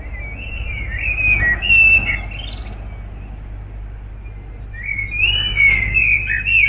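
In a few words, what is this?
bird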